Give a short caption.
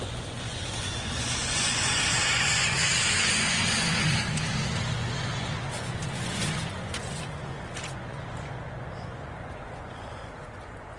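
A motor vehicle engine running with a steady low hum.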